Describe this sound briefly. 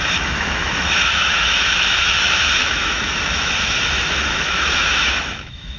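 Steady loud rush of air and drone in the cockpit of a flying aerobatic glider, with a constant hum running through it.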